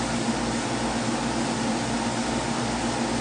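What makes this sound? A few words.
machine hum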